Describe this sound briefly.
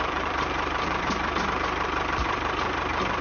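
Tractor engine sound running steadily at idle with a regular knock.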